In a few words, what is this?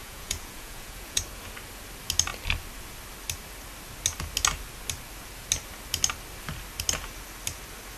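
computer mouse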